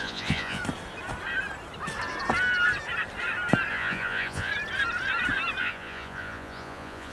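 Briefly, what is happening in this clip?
A flock of geese honking.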